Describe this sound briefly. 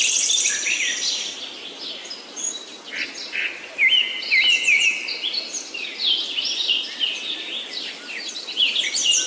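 A songbird singing.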